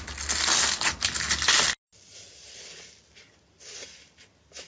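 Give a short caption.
Hands squeezing crunchy orange bead slime.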